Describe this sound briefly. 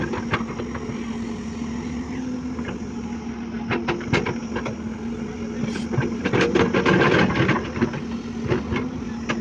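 JCB tracked excavator's engine running steadily.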